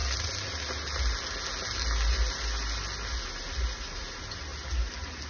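Hot frying pan of bell peppers and asparagus sizzling with a steady hiss as double cream is poured in, the sizzle slowly dying down as the cream covers the vegetables.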